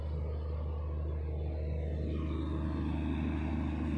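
Diesel engine running steadily at idle, a low, even drone with a buzzier layer above it that grows louder about halfway through.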